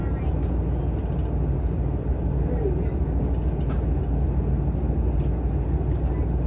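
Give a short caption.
Steady low rumble of an ET122 diesel railcar running at speed, heard from inside the car, with a few faint clicks.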